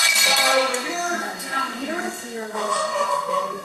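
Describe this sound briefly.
A person imitating a chicken: shorter clucking cries.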